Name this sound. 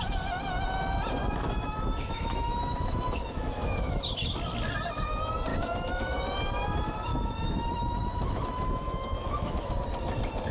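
go-kart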